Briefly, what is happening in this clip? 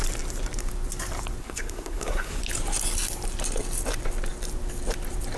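Close-miked chewing and mouth sounds from eating chow mein: irregular wet smacks and small crunches, over a faint steady hum.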